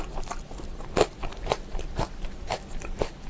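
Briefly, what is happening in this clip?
Close-miked chewing of spicy seasoned raw oyster salad with vegetables: a steady run of crunchy bites and short sharp mouth clicks.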